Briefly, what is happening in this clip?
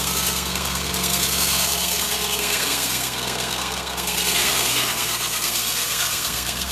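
Engine-driven circle sawmill running with its newly fitted blade spinning free.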